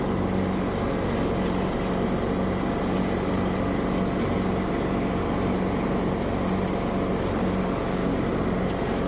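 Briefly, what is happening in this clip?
Troy-Bilt riding lawn mower engine running steadily at an even speed as the mower drives across the lawn.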